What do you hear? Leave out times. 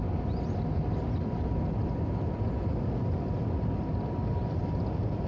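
Steady low rumble of a car ferry's machinery heard on board while the ship berths.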